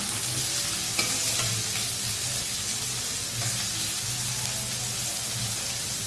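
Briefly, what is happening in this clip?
Spiced boiled elephant foot yam pieces sizzling steadily in mustard oil in a metal kadhai.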